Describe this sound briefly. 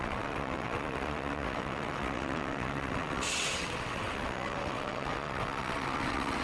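Road traffic: cars, vans and light trucks driving past and running in a slow queue, with steady engine and tyre noise.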